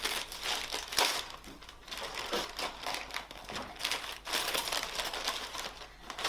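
Gift-wrapping paper being torn and crumpled by hand as a present is unwrapped, in irregular bursts of ripping and rustling.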